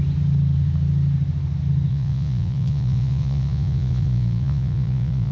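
An engine running steadily: a loud, low, even drone with a fast pulsing beat.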